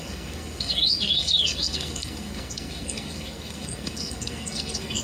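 Birds calling: a quick run of sliding, zigzagging chirps about a second in, then scattered fainter chirps over steady low background noise.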